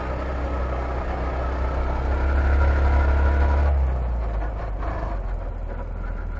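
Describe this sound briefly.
Go-kart engine heard from the driver's seat, running hard with its pitch rising again and again as it accelerates out of corners.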